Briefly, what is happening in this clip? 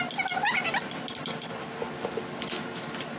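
Eggplant omelette frying in a nonstick pan with a faint sizzle and a few sharp utensil clicks and taps.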